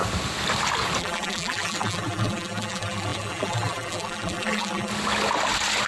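Muddy creek water splashing and sloshing as a person wades waist-deep and pulls brush out of it, in a few soft bursts and louder near the end. A steady low hum runs underneath.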